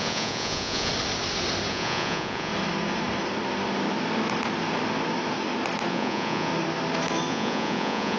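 Steady rushing noise of compressed-air equipment, an air compressor and air hose, with four short sharp clicks near the middle.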